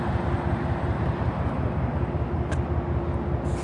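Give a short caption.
Metro-North diesel push-pull train standing after arrival.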